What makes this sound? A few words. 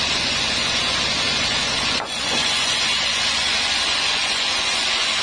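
band saw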